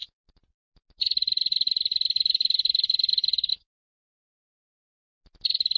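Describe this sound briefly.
A high, rapidly pulsed buzzing trill from a masteran (songbird training) recording. It comes in three long bursts with short silences between them.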